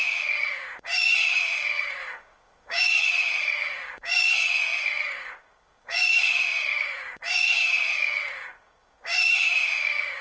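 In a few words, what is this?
hawk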